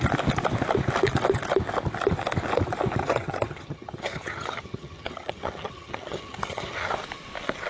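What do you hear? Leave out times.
Cake batter being stirred by hand in a bowl.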